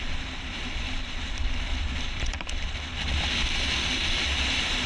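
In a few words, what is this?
wind and tyres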